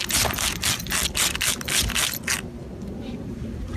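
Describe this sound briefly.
A husky crunching and scraping at a crusty snow bank: scattered crackles.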